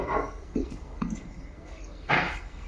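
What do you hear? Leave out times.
Close-miked eating sounds: a person chewing and smacking a mouthful of rice and curry, in three or four separate bursts.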